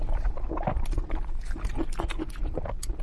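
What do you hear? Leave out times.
Close-miked chewing and wet lip-smacking on soft, fatty glazed pork belly: a dense run of sticky mouth clicks and squelches that never lets up.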